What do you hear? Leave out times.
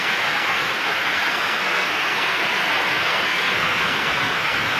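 Heavy rain pouring steadily onto flooded pavement, with a stream of roof runoff splashing into the standing water.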